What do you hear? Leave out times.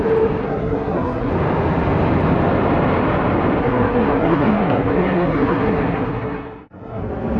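Air China Airbus A330-300's jet engines on a landing approach: a steady rush of engine noise with a faint whine.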